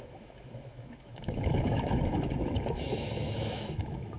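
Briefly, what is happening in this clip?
A scuba diver breathing through a regulator underwater.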